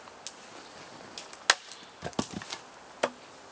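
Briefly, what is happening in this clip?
Fiskars X10-S axe splitting birch wood on a stump chopping block: sharp chopping knocks at irregular intervals, with split pieces clattering down.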